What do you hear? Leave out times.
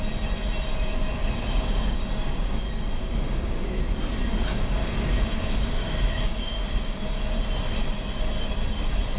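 Steady rumble of a freight train running alongside, heard from inside a moving car, while the lead diesel locomotive's multi-note air horn sounds up ahead.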